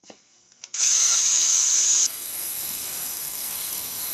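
Cordless power tool spinning a wire brush against rusty steel on a car's front steering knuckle. It starts about a second in with a loud, harsh high hiss, eases a little after another second, and carries on steadily.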